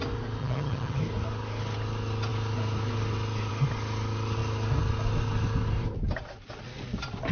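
Small electric water pump humming steadily while water runs from the boat's sink tap, cutting off about six seconds in.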